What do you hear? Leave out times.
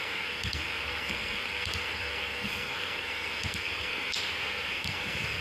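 Computer mouse clicks, a dozen or so at irregular intervals, over a faint steady hiss.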